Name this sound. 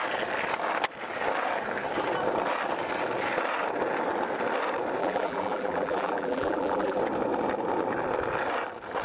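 skateboard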